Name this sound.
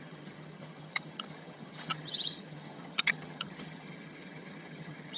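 bird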